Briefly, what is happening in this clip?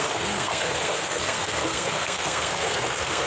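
Water running fast down a small stream channel, a steady rushing.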